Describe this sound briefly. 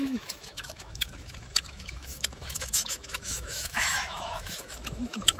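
Close-miked eating sounds: chewing and sucking, cooked crab shells being cracked and pulled apart by hand, with short murmured hums.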